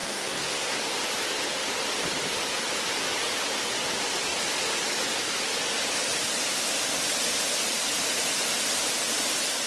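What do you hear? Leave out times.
Waterfall running over rocks and ice: a steady, unbroken rush of falling water.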